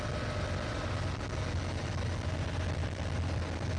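Cadenazzi Super Como wooden runabout's engine running steadily underway, a loud low drone with a hiss of water and wind over it, heard from the cockpit.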